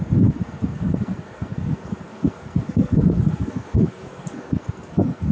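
Irregular low rustling and soft bumps, with an occasional sharper click: handling noise picked up by the microphone while writing with a stylus on a tablet.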